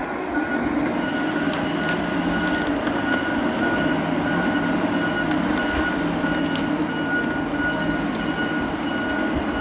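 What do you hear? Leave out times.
Heavy forestry machines' diesel engines running steadily as a swing-boom skidder works.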